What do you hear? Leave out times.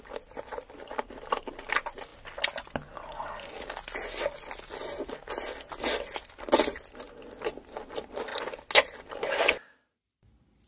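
Close-miked crunching, biting and chewing as a person eats crisp-skinned chicken, in a dense, irregular stream of crackles and crunches.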